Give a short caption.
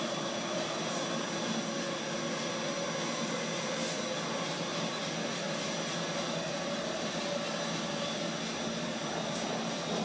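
Steady running noise inside an NFTA Metro Rail light-rail car riding between stations: an even hum holding several steady tones over constant wheel and rail noise.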